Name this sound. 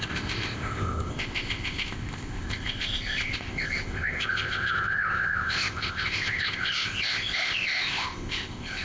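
birds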